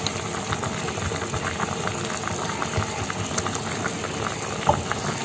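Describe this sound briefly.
Pot of chicken, peanut and coconut-water stew at a boil: a steady bubbling with many small pops and ticks.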